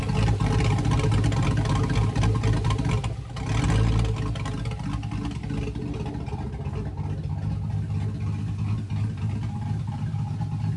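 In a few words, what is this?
car engine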